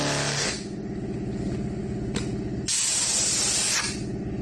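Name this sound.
air sander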